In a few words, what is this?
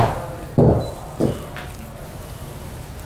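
golf shot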